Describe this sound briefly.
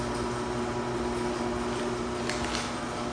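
Steady hum of an electric fan running, with a few faint clicks.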